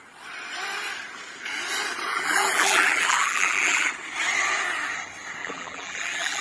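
Arrma Kraton 6S RC buggy running on paving stones: its brushless electric motor and drivetrain whine with tyre hiss. The sound rises and falls in several swells, loudest a few seconds in.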